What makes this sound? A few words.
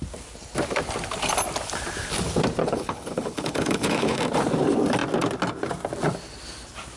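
cable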